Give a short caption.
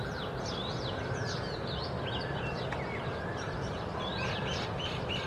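Oriental magpie robin singing: short, varied whistled notes and chirps in irregular phrases, over a steady low background noise.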